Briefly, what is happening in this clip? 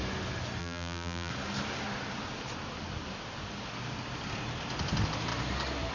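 Road traffic noise: cars running past on a street, a steady rumble with a few light ticks.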